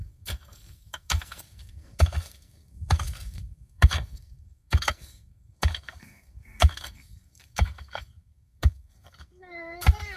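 Sharp knocking strikes, about one a second, as of chopping or striking wood. A short bleating animal call near the end.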